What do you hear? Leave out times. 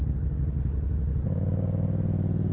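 Yamaha MT-07 parallel-twin with a Black Widow aftermarket exhaust idling steadily.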